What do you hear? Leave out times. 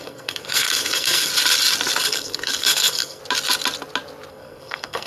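Metal spoon stirring liquid in a stainless steel pot, clinking and scraping against the pot in three spells.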